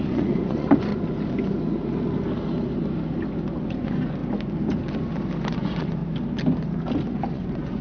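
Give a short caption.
Small wooden sailing dinghy, a Welsford Navigator yawl, under sail: a steady wash of water along the hull mixed with wind on the microphone, with scattered small clicks and knocks from the boat.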